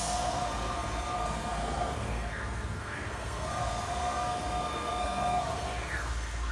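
CNC wood router's gantry drive motors whining as the gantry travels back and forth along the table, over a low steady hum. On each pass the whine rises in pitch as the gantry speeds up, holds steady, then falls as it slows and reverses, about three passes.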